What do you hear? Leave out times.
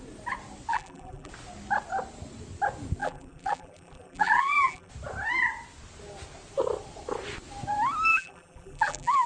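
A young kitten mewing over and over.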